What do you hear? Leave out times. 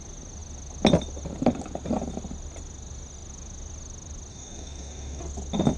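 Crickets trilling in a steady, high, unbroken chorus.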